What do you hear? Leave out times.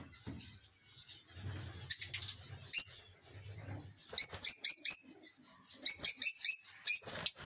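Lovebirds chirping.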